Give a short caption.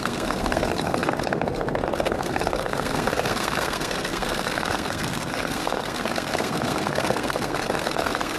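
Jeep Wrangler JKU's V6 engine running as it crawls over a rocky dirt trail. Rain on the body and tyres on gravel add a steady noise.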